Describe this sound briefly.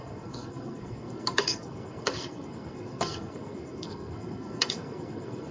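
Metal fork and spoon clicking and tapping against a plate while scooping up food, about a dozen sharp clicks at uneven intervals over a faint steady hiss, beginning after a brief moment of dead silence.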